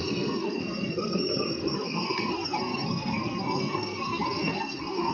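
Shallow river rushing over rocks and small rapids, a steady churning wash of water.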